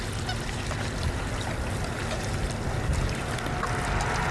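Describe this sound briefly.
A flock of American coots clucking and calling in short notes over lapping water, with a steady low hum underneath.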